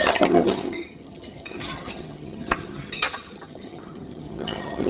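Crockery and cutlery clinking and clattering: a busy clatter in the first second, then a few single sharp clinks in the middle.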